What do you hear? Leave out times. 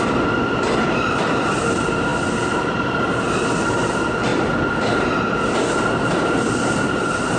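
R179 New York City subway train running through the station along the platform: a steady rumble of wheels on rail with a steady high-pitched whine throughout, and scattered sharp clanks as the wheels cross rail joints.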